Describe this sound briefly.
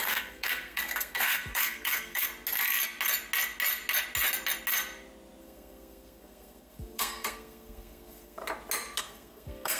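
Metal spoon scraping and knocking against a stone cobek mortar and a glass bowl as pounded tempeh is scraped out.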